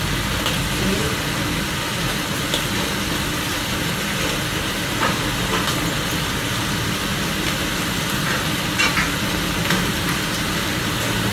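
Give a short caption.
Tocino (sweet cured pork) simmering in its marinade and water in an aluminium wok over a gas burner: a steady bubbling sizzle as the liquid cooks down, with a few small pops.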